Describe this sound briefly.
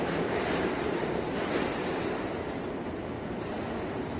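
New York City subway train running past on the express track without stopping.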